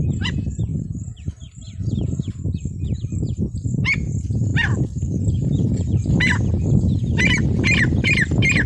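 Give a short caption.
Female francolin (teetar) calling.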